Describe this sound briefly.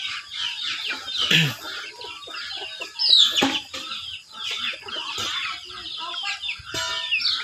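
A flock of chickens feeding: many chicks peeping constantly in short, high, falling chirps, with hens clucking among them.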